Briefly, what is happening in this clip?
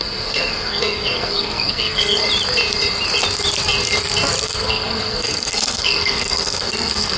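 Insects chirping in a steady high trill, with a lower steady hum beneath it and a few sharp clicks.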